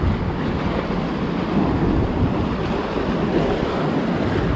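Rough ocean surf breaking on a rocky shore, a steady wash of waves, with wind buffeting the microphone.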